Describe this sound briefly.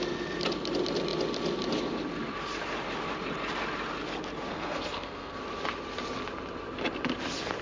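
Tow truck running.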